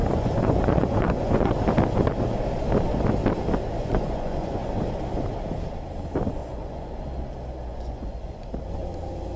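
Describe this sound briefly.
A car driving, with engine and road noise heard from inside the cabin.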